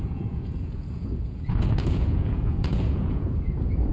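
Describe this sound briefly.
Fireworks display: aerial shells bursting overhead in clusters of sharp bangs, sometimes several in quick succession, over a continuous low rumble of further bursts.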